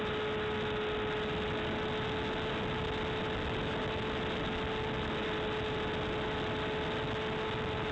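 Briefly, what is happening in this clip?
Electric motor and propeller of a Hawk Sky RC plane in flight, a steady whine heard from on board, over heavy wind noise on the microphone.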